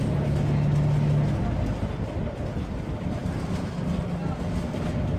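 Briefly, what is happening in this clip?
Volvo 7000A city bus heard from inside the cabin: its Volvo D7C diesel engine and ZF 5HP592 automatic gearbox running steadily as the bus drives, the engine pitch shifting with speed.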